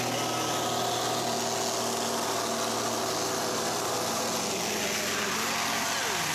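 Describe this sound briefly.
International (Case IH) tractor's diesel engine running flat out under heavy load as it drags a tractor-pull sled.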